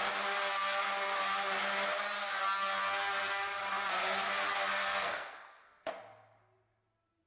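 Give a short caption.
Small cordless power tool fitted with a regular (non-diamond) blade, running at a steady pitch while it cuts at a tile edge around a leveling clip.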